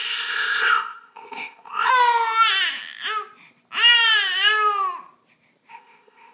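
A baby crying angrily in a tantrum: long wailing cries, one after another, with short gasps between. The crying stops about five seconds in.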